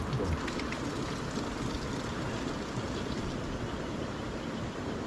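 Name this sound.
water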